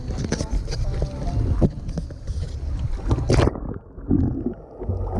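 Wind and handling noise on an action camera's microphone, then a splash about three seconds in as the camera goes into the water; after that the sound is muffled underwater water noise with gurgling.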